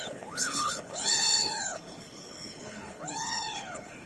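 Stray kittens meowing in high, arching mews: a long one about a second in, a short higher squeak just before it, and another meow near the end.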